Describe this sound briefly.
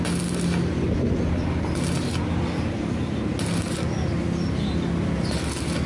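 Stick (arc) welding on a steel motorcycle frame: the arc crackling and sizzling steadily over a low electrical hum.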